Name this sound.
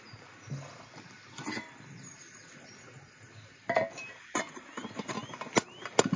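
birds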